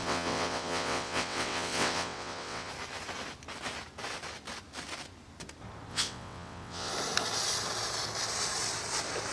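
Small novelty ground firework fizzing, then a run of sharp crackles and a loud snap about five and a half seconds in, after which a steady rushing hiss returns.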